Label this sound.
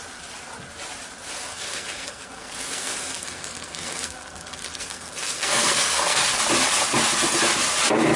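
food mixing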